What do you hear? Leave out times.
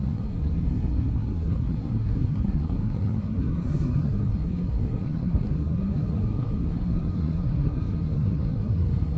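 Steady low rumble of an Airbus A330-300 heard from inside the passenger cabin, the drone of its engines and airflow.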